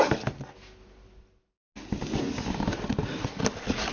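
A cardboard shipping box being handled, then, after a moment of silence, crumpled packing paper rustling and crinkling as hands dig into the box.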